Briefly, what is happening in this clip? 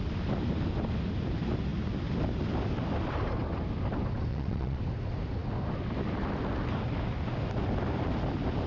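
Wind rushing and buffeting on the microphone of a moving motorcycle, over the low drone of its engine running at road speed.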